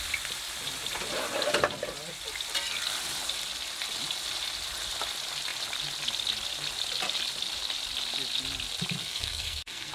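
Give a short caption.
Sliced wild mushrooms frying in hot oil in a steel wok, with no batter on them, sizzling steadily as a spatula stirs them.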